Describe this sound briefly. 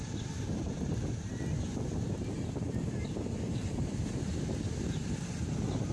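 IC CE school bus moving past close by.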